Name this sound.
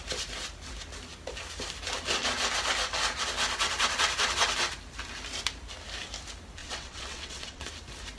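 shaving brush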